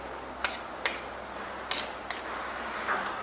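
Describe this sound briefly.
Metal spoon clinking and scraping against a stainless steel plate while eating.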